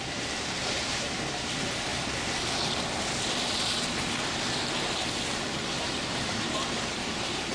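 Steady rush and splash of choppy seawater below a docking cruise ship, over a faint low hum.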